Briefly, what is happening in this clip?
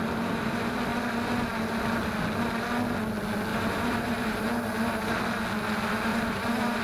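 Quadcopter's electric motors and propellers buzzing steadily in flight, picked up close by the onboard camera's microphone; the pitch rises and falls slightly now and then.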